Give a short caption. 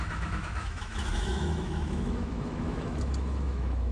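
Nissan-based rock crawler's engine cranking on the starter.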